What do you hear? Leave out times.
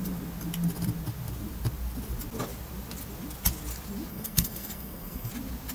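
Irregular light clicks and taps from handling small parts: balsa wood pieces, a hobby knife and a bent metal rod knocking against each other and the cutting mat.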